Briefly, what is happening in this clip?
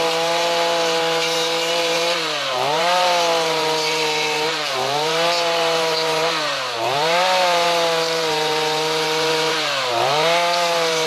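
Two-stroke chainsaw at high revs driving a mini power-gouge mill attachment that cuts a channel along a log.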